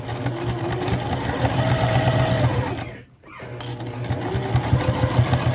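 A domestic sewing machine stitches at a steady speed with a fast, even needle rhythm. A little past the middle it stops for about half a second, then starts stitching again.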